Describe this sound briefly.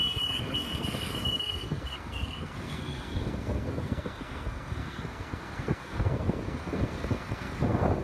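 Road and traffic noise heard from a moving car.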